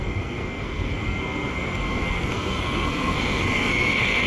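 HTM GTL8 articulated tram pulling in and passing close by, its running noise growing louder, with a steady high whine that strengthens near the end.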